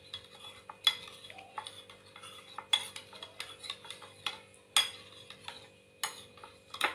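Metal spoon stirring a liquid soy-and-oyster-sauce mixture in a small ceramic bowl, clinking against the bowl in quick irregular clicks, a few of them sharper and louder.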